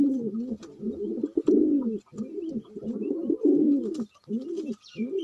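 Domestic pigeon cooing over and over: a run of short coos, each rising and then falling in pitch, about two a second with brief pauses.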